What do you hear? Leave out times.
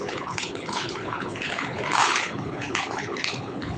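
Dozens of small round plastic bead-marbles rolling on a hard board, clicking as they knock into each other and into the plastic edge bars, in a dense irregular patter.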